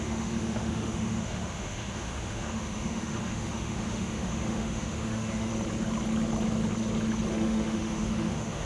Owl Creek, Queeny Park, Town and Country, Missouri, USA - Owl Creek Crossing
Recording off trail crossing Owl Creek in Queeny Park
Missouri, United States, 16 August 2022, ~19:00